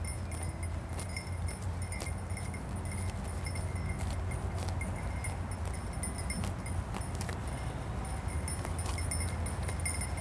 grazing sheep, bird, highway in the background
Capation : ZOOMH4n
15 April 2022, 19:00